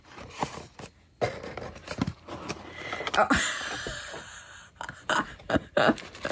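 A cardboard gift box being opened by hand: scattered taps and clicks from the flaps, then crinkly rustling as the bubble-wrapped ornament inside is handled.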